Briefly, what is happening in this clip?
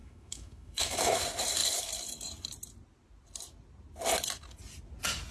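Packaging being handled: a cardboard box opened and paper and plastic wrapping crinkling and tearing in irregular bursts, with short quiet gaps between them.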